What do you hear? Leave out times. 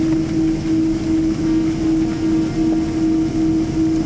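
Jet airliner's engines heard from inside the cabin while the plane moves on the ground.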